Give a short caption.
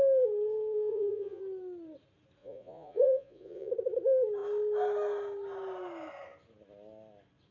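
A caged ringneck dove (Indonesian 'puter pelung') cooing.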